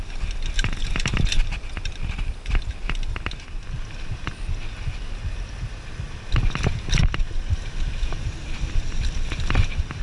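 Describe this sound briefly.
Mountain bike rolling over dirt singletrack: tyres on dirt, with the bike rattling and clicking over bumps and a steady low rumble underneath.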